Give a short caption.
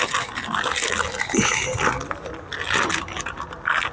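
Plastic bag and bubble wrap crinkling and rustling irregularly while a new coolant reservoir cap is pulled out of the packaging.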